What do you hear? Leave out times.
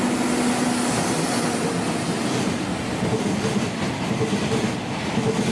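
Freight train of covered hopper wagons rolling past at close range.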